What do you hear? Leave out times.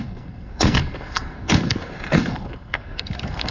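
Several shotguns firing at a flock of geese.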